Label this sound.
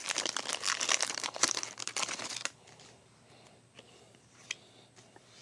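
card pack wrapper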